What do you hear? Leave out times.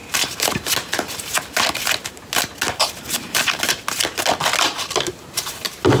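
A tarot deck being shuffled by hand: a quick, dense run of soft card clicks and rustles.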